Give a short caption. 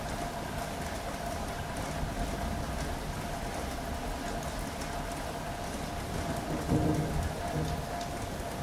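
Steady rain falling, with a faint steady hum underneath.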